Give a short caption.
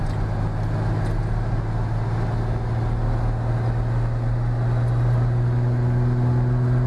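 Car engine and road noise heard from inside the cabin while driving.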